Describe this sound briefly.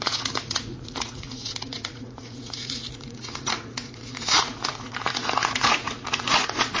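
Foil wrapper of an O-Pee-Chee hockey card pack being torn open and crumpled by hand.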